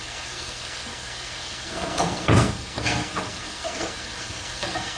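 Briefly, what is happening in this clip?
Kitchen clatter.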